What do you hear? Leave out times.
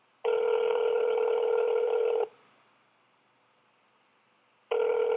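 Telephone ringback tone heard by the caller through a mobile phone's earpiece.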